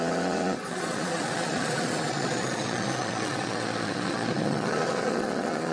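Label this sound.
tractor engine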